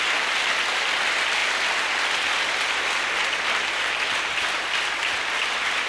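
A large congregation applauding, many hands clapping at a steady level.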